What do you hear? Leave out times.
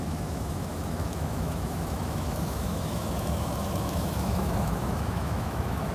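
Steady hum of city traffic.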